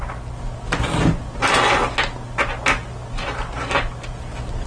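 Small metal-and-phenolic potentiometers being handled and set down on a workbench: a few light clicks and knocks, with a brief scraping rustle about two seconds in, over a faint steady low hum.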